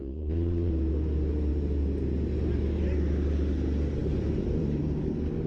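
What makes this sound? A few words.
truck engine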